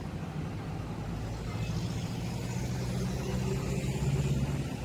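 Low rumble and hum of passing vehicles, road traffic and a slow-moving tram, growing louder to a peak about four seconds in.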